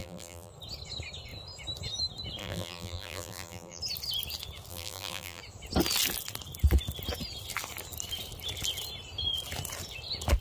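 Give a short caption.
Dry twigs being handled and snapped, a quick run of sharp cracks and rustles. Later, small birds chirp on and off.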